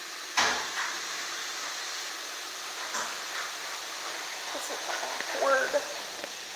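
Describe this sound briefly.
Washing machine running just after starting its cycle: a steady rushing noise.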